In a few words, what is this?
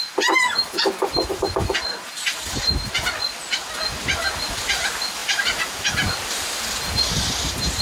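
chicken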